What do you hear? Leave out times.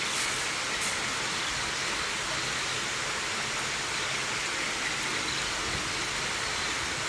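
Steady rushing hiss of water pouring through a dam, even and unbroken.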